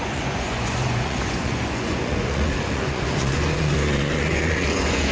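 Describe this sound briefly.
Double-decker bus's engine running as it moves through the junction.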